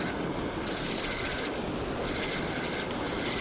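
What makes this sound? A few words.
surf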